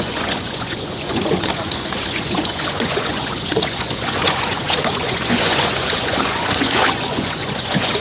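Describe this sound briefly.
Water rushing and splashing along the hull of a moving canoe, with many irregular sharp splashes and drips close by.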